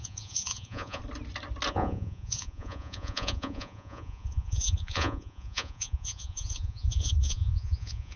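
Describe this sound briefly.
Small metal screwdriver bits clicking and clinking as they are handled and taken out of a screwdriver's storage handle: scattered light clicks.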